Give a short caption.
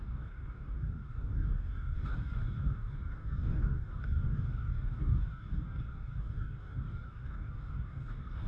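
Wind buffeting the microphone over the steady rush and splash of river water against a moving kayak's bow.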